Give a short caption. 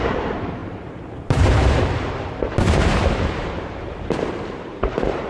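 Aerial firework shells bursting. A few single bangs come first.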